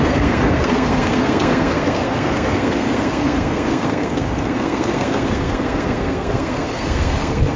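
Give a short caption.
A large pack of mountain bikes riding over cobblestones: a steady rattling rumble of many tyres and drivetrains.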